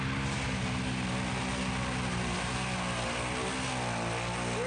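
ATV engine running hard at steady high throttle as the quad ploughs through a deep mud hole. Near the end a person starts a long, held yell.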